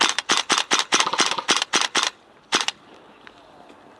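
Airsoft rifle firing a rapid string of about a dozen sharp shots, roughly five a second, then one more after a short pause.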